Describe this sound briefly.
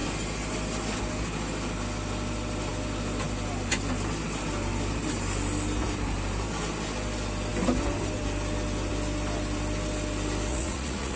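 JCB 3DX backhoe loader's diesel engine running steadily, heard from inside the cab, with a whine that comes and goes as the backhoe levers are worked.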